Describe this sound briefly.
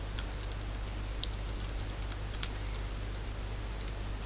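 Computer keyboard typing.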